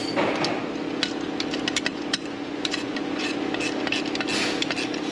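Ratchet wrench clicking in short, irregular runs as a bolt is tightened. Under it runs a steady hum from an A/C service machine's vacuum pump evacuating the system.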